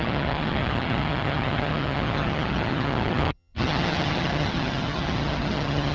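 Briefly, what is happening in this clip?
Steady, loud rush of a large waterfall.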